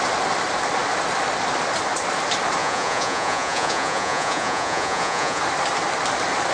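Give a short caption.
Heavy rain falling steadily, with now and then a sharper tap of drops hitting a nearby surface.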